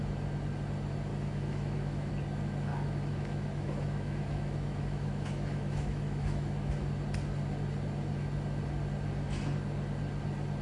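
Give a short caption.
A steady low hum.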